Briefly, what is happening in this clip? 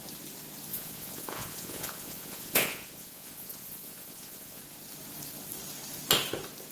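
Vegetables frying in a nonstick wok, a steady soft sizzle.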